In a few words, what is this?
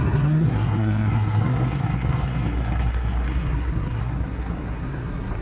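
vehicle engine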